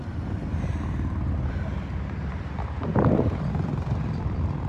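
A tugboat's diesel engine running with a steady low rumble, with a brief louder surge about three seconds in.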